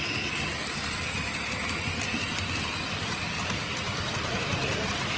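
Model train running on a layout: a steady rumble of wheels and motor with faint light clicks.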